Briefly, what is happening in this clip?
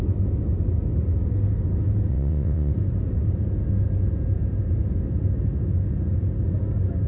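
Jet airliner cabin noise during takeoff and climb: a steady, deep engine and airflow rumble heard from inside the cabin.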